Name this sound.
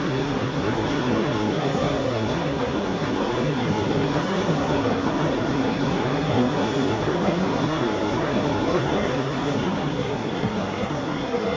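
traffic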